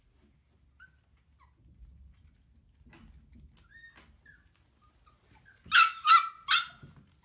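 Puppies giving a few faint whines, then three loud, high-pitched yips in quick succession about five and a half seconds in.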